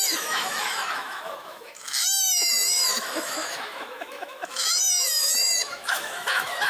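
A koala's high-pitched, wavering cries, three of them a few seconds apart, with an audience laughing between and after them.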